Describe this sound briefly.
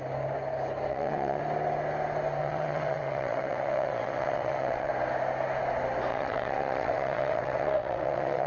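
Lada Niva engine running under load as the four-wheel-drive car drives through floodwater and mud.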